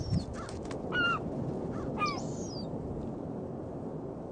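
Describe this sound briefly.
Gulls calling.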